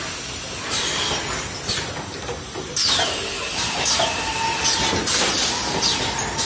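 Yanmao 3-in-1 case packer running: repeated short hisses of compressed air, several falling in pitch, from its pneumatic cylinders and clacks of the mechanism as a corrugated carton is pulled open and folded. A steady machine hum sits under them from about three seconds in.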